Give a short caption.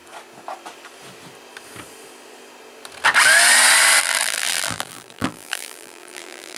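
Cordless drill driving bolts through a metal corner bracket into the pipe frame: three long runs of the motor, each winding up in pitch as it starts, with two short blips in between and small handling clicks in the pauses.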